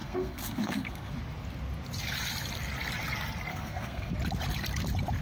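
Water pouring for about two seconds, starting about one and a half seconds in, as the sink is filled for a drain test. A few knocks come near the start, and a low rumble builds near the end.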